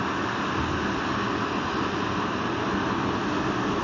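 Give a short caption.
Shin Maywa US-2 amphibian's Rolls-Royce AE2100J turboprops running, with the No. 1 engine being started and spooling up as its six-blade propeller begins to turn, its sound coming into step with the engines already running.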